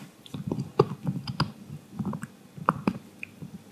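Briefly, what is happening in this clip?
Beagle puppy gnawing on a hard antler chew: irregular clicks and crunches of its teeth biting and scraping the antler.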